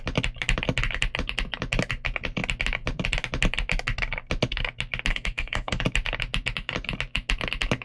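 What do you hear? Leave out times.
Kzzi K75 Lite mechanical keyboard with Rain linear switches and MDA double-shot PBT keycaps being typed on fast and continuously.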